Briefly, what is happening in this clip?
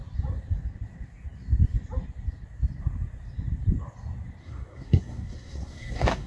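Soccer ball dribbled across grass, several soft thumps over wind rumble on the microphone.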